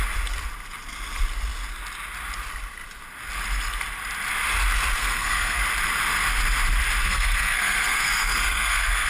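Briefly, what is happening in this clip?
Fischer skis hissing and scraping over groomed snow at speed, with wind buffeting the action camera's microphone as a low rumble.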